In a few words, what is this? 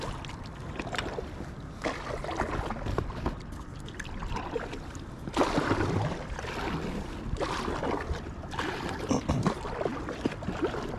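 kayak paddle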